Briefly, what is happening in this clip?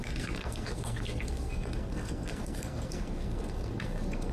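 Baby macaques chewing and lip-smacking on soft egg yolk: many small wet clicks and smacks.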